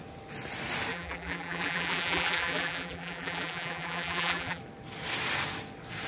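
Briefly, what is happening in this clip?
Thin plastic bag rustling and crinkling in repeated surges as it is pulled off a clay-baked chicken.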